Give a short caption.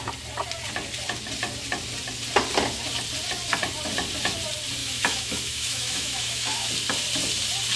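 Ground beef frying in a pan with peppers, garlic and onion.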